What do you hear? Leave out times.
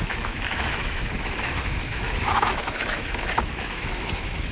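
Specialized Stumpjumper mountain bike ridden fast down a dirt singletrack: wind buffeting the handlebar camera's microphone, over tyre noise on the dirt and constant chatter and rattling from the bike.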